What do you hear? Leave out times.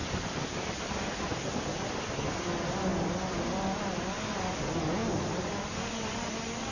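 Gaerte 166 ci inline racing engine of a midget race car at full throttle, heard from the cockpit.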